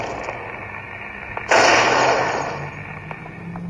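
A single loud bang from a film trailer's soundtrack, a little under two seconds in, with a long fading tail, over a low steady hum.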